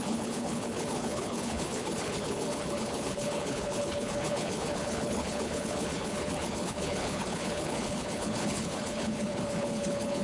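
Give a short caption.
Metre-gauge steam train hauled by a Harz Neubaulok 2-10-2 tank engine moving past. Steam hisses steadily and the coach wheels clatter over the rails.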